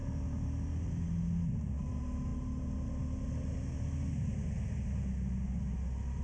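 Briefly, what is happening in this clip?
Motorcycle engine running under way on a winding road, the engine note rising and falling gently with the throttle through the bends.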